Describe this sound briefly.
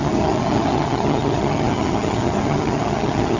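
Steady city traffic noise blended into an even hum, with a faint low drone running through it.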